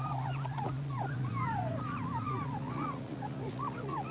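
Several four-week-old Norrbottenspets puppies whimpering and yipping at once. Their cries are short, high and overlapping, each rising and falling in pitch, several a second, over a steady low hum.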